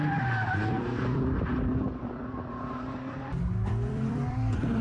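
Nissan 240SX drift car's engine revving, its pitch rising and falling several times, with the tires skidding.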